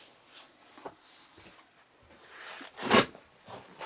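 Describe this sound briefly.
Padded leather bench-seat cushion being lifted and folded up by hand: a few short knocks and rubbing sounds.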